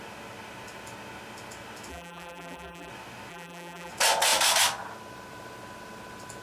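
Linear servo motor axis making a short, fast move: a loud burst of rattling motion noise lasting under a second, about three and a half seconds in. Under it the servo drive holds a faint steady whine, which stands out more after the move.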